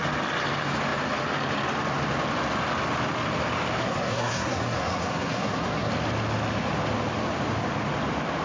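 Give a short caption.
Cummins six-cylinder diesel engine of a 1992 Taylor TE2505 lift truck running steadily as the truck is driven.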